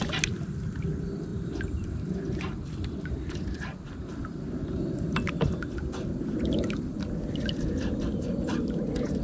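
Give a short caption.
Small hooked bass being reeled in to the side of a kayak: water splashing and dripping, with scattered light clicks and a steady low rumble underneath.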